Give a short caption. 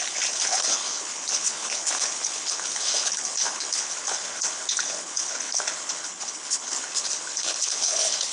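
Rottweiler gnawing a raw lamb shank.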